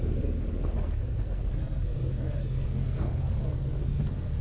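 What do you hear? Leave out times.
Motorcycle engine running at road speed under a heavy rush of wind on the microphone.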